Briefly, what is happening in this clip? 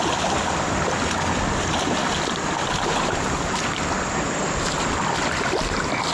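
Water splashing as a hooked trout fights at the surface of a small creek pool, over a steady rush of water noise.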